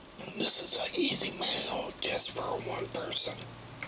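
A man whispering close to the microphone in short, breathy phrases, with sharp hissing sounds on some of them.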